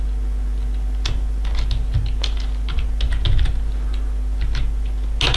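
Computer keyboard being typed in short irregular runs of keystrokes, with a louder cluster of strokes about five and a half seconds in, over a faint steady hum.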